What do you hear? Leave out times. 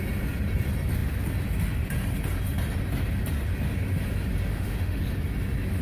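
Coal hopper cars of a long CSX freight train rolling past at close range: a loud, steady sound of steel wheels running on the rails.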